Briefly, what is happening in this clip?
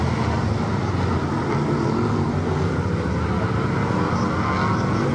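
V8 Hotstox race car's V8 engine running hard, a loud, steady drone.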